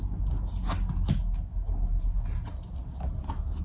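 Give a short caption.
Tarot cards being handled: scattered light card clicks and rustles at irregular intervals.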